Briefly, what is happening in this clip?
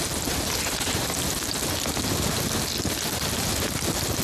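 Breaded walleye fillets deep-frying in a pan of hot oil over wood coals.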